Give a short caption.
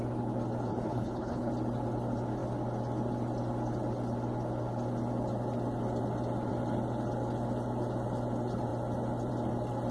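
Saltwater aquarium pump running: a steady low hum with an even wash of water noise.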